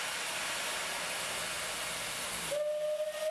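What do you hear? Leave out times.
Small steam locomotive blowing off steam with a steady hiss.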